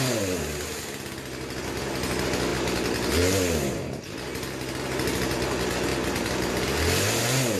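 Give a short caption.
Poulan Pro PP4218 two-stroke chainsaw running and being revved after its carburetor's mixture screws were opened up richer.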